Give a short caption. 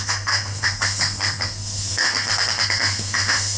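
A dog's squeaky toy squeaking over and over in quick runs of short squeaks, with pauses between runs, as a small dog tugs and bites at it.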